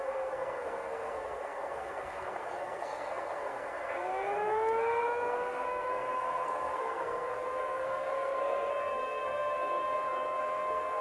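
Outdoor community warning sirens wailing. A tone slides down early on; then about four seconds in the sirens wind up in a rising wail and level off into a steady howl, with several pitches sounding together.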